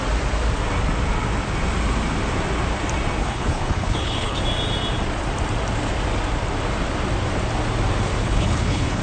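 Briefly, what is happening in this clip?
City street traffic: car engines running and idling, with steady road noise.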